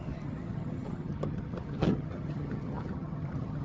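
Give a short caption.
Car engine idling steadily.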